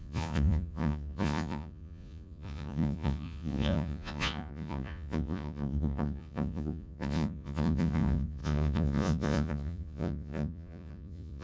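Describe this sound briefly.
A dog barking repeatedly in short barks, mixed with knocks and rubbing from copper-joined water pipes being handled.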